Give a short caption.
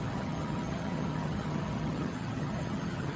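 Steady machinery hum of a factory hall full of machine tools: a low hum with a faint high whine over a constant wash of noise.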